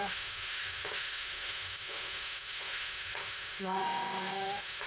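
Chicken pieces sizzling in a hot metal wok as they are sautéed, stirred and turned with a wooden spatula that scrapes and knocks against the pan a few times.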